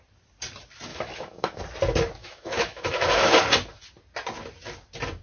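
Cardstock and craft tools handled on a tabletop: scattered light knocks and taps, and a longer scraping slide of the sheet about three seconds in.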